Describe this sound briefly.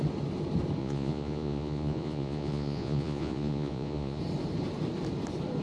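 Cabin noise inside an Airbus A320 taxiing before takeoff.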